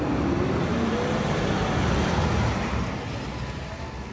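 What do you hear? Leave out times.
Mack LR garbage truck with a Heil Curotto-Can automated arm dumping a cart, with a run of sharp knocks and bangs as the cart is tipped and shaken out.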